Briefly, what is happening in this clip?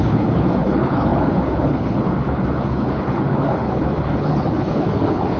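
A siren wailing, slowly rising and falling in pitch, over a steady low rumble of vehicle noise.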